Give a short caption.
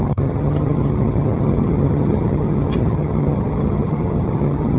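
Steady city street traffic noise.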